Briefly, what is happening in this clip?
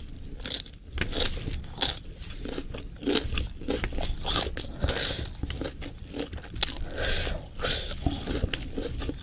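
Close-miked eating sounds: food being bitten, crunched and chewed in an irregular run of short crisp crunches.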